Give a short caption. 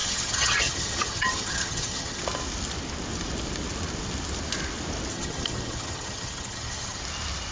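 Chopped shallots sizzling in hot oil in a black earthen pot, stirred with a coconut-shell ladle.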